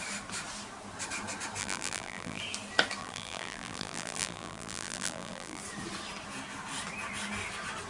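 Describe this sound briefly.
Pencil rubbing and scratching on sketch-pad paper in short shading strokes.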